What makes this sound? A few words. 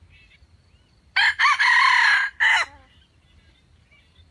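rooster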